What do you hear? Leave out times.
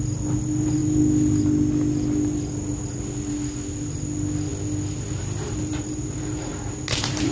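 Insects trilling steadily in a high, thin tone, with a few brief handling clicks.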